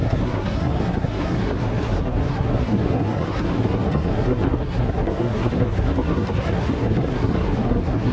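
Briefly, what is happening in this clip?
Steady wind noise buffeting the microphone, a loud low rumble.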